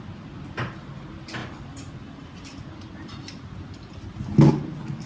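Scattered light clicks and taps of plastic toy trucks being handled, with one sharp, loud knock about four and a half seconds in.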